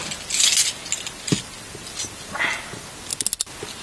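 Metal handcuffs being put on wrists behind the back: the chain jingles and clinks amid clothing rustle. Near the end comes a quick run of about six sharp ratchet clicks as a cuff is closed tight.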